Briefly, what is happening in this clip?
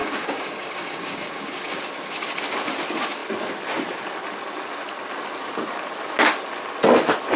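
Rosemary being rubbed and crushed between the palms over a pot.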